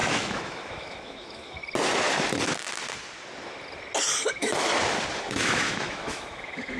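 Aerial firework shells launching and bursting overhead: a series of sharp bangs, each trailing off in an echoing rumble. There is a quick cluster of reports about two to three seconds in, and more bangs around four to five and a half seconds.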